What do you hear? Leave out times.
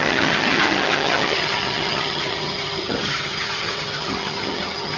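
Model trains running on a OO/HO layout.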